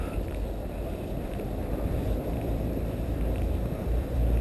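Wind noise on the microphone of a camera carried while walking: a steady low noise that gets a little louder near the end, with a brief higher sound just after the start.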